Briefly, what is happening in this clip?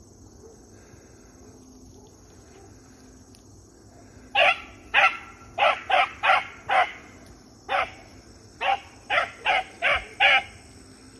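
A rabbit hound barking in quick bunches of two to six barks with pauses between, the sound of a hound giving tongue while running a rabbit's trail in the cover. A faint steady high insect chirring runs underneath.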